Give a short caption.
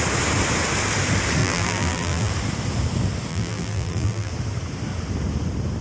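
Surf washing on a sandy shore, its hiss swelling and fading several times, with wind rumbling on the microphone.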